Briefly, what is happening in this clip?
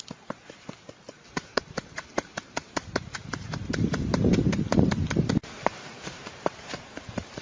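Wooden pestle pounding shredded vegetables and chillies in a mortar.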